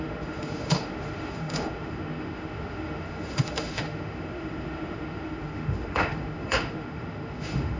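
Scattered knocks and clinks of a kitchen knife and dishes as bok choy is cut on a cutting board by a stainless-steel sink, the two loudest clinks coming about six and six and a half seconds in, over a steady low hum.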